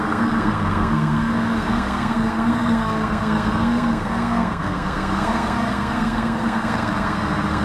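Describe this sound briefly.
Blade 350 QX quadcopter's motors and propellers, heard from its onboard camera, humming steadily with the pitch wavering slightly as the throttle shifts. Wind rushes over the microphone underneath.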